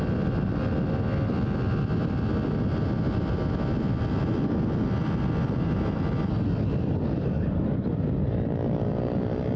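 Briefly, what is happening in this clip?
Honda TMX125 Alpha's single-cylinder four-stroke engine running while riding at speed, under heavy wind and road noise.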